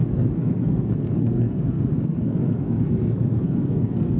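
Steady low rumble of an Airbus A330-300's Rolls-Royce Trent 700 engines and rushing airflow, heard inside the passenger cabin as the airliner climbs out after takeoff.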